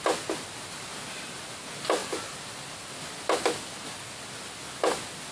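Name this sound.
clicks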